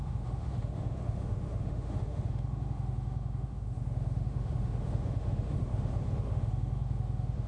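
Harley-Davidson V-twin motorcycle engine running steadily at low revs.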